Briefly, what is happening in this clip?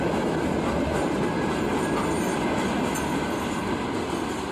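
Open-top freight wagons of a passing freight train rolling by close at hand: a steady, loud noise of wheels on rails.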